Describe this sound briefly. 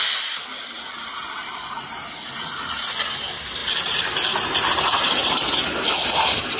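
CNC waterjet cutting machine: a steady low machine hum.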